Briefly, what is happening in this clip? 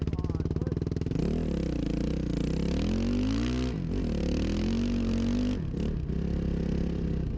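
Suzuki RM-Z 450 dirt bike's single-cylinder four-stroke engine under way, its pitch rising and falling again and again as the throttle is opened and rolled off.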